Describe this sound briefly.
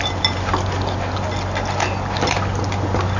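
Poodle eating chopped raw vegetables and fish from a bowl: irregular wet chewing and crunching with many small clicks and light clinks against the bowl, over a steady low hum.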